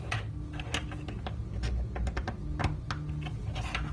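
Irregular light clicks and clacks of small 3D-printed plastic X-carriage parts being handled and fitted together by hand. The sharpest click comes about a third of a second in.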